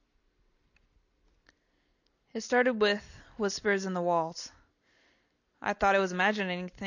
Speech > Solo speech
“The Voice in the Walls” (horror / psychological / haunted)
A chilling hook with ghostly undertones, ideal for haunted house stories or psychological thrillers.
haunted, horror, paranoia, Script